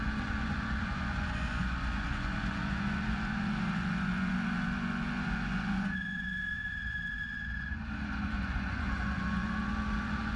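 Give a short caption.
In-car sound of an SK Lite Modified race car's engine running hard at racing speed.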